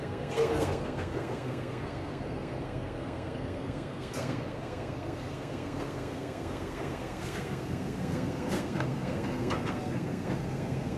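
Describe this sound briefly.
1975 KONE inclined traction elevator setting off down its sloped shaft.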